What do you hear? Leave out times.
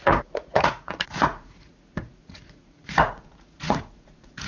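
Kitchen prep sounds.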